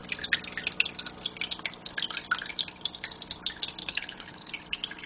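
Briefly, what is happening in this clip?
Small terrarium waterfall trickling over rock, with constant irregular drips and splashes. A steady low hum runs underneath.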